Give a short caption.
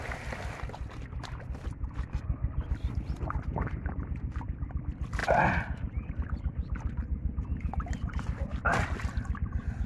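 Splashing in shallow muddy water as a large catfish is grabbed and held by hand.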